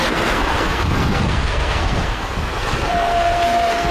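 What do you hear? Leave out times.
Small sea waves washing and splashing over shoreline rocks, swelling and ebbing in surges. Gusty wind buffets the microphone with a low rumble.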